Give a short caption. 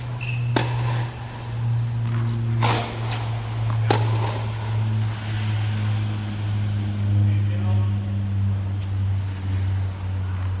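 Tennis ball struck by rackets in a short rally.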